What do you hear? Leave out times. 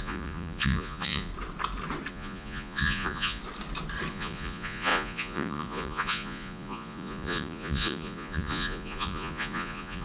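Close-miked eating: a metal fork and spoon scraping and clinking on a ceramic plate of chicken curry and rice, with wet chewing and mouth sounds between mouthfuls.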